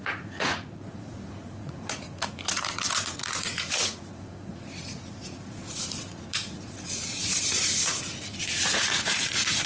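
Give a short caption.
Crinkling and rustling of packaging handled close to the microphone: a foil chip pouch and thin disposable plastic gloves.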